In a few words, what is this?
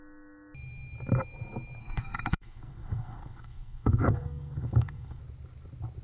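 handling noise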